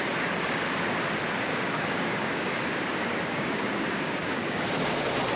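A small waterfall pouring over boulders into a deep creek pool, with the creek water rushing: a steady wash of noise that grows a little louder about four and a half seconds in.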